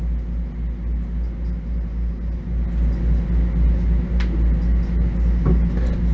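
Low, steady rumble and hum inside a Bombardier M7 electric railcar, with a couple of faint clicks about four and five and a half seconds in.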